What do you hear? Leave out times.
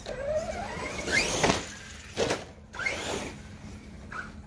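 Redcat Landslide XTE RC truck's brushless electric motor whining up and down in pitch as it accelerates and slows.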